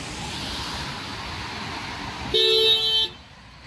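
A car horn honks once, a single loud, flat-pitched blast of under a second, over a steady outdoor hiss.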